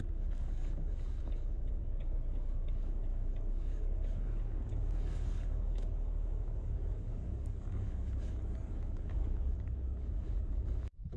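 Volvo HGV cab interior with the diesel engine running: a steady low drone that cuts off suddenly about eleven seconds in. A few quieter rustles and knocks follow, one louder near the end.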